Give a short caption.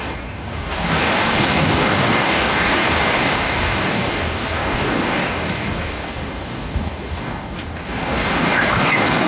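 Sea waves washing onto a beach.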